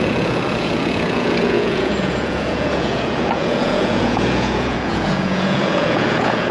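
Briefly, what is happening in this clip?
Road traffic passing: car engines and tyre noise.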